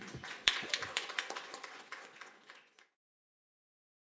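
Audience applause, dying away and cut off abruptly about three seconds in.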